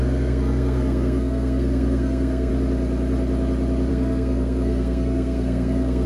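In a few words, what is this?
car engine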